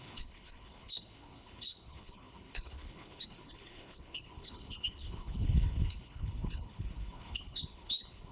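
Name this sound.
sunbird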